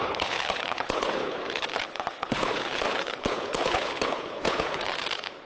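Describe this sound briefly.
Large fireworks display.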